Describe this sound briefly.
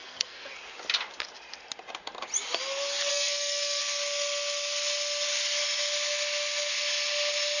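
Scattered handling knocks and clicks.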